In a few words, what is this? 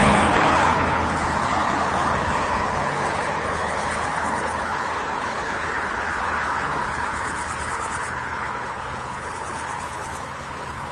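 engine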